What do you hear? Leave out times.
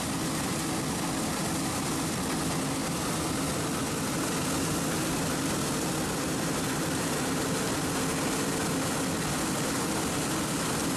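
Claas Lexion 460 combine harvester running steadily under load while cutting oilseed rape: a constant drone of engine and threshing machinery with a steady low hum, unchanging throughout.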